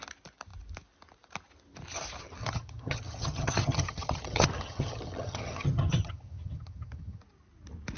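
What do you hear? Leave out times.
Irregular handling sounds: clicks, knocks and rustles, with a few heavier thumps. There is no steady motor hum.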